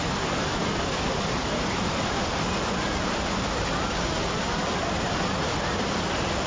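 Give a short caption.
Soundtracks of hundreds of videos played together, mixed into one dense, steady wash of noise like rushing water, with faint traces of voices.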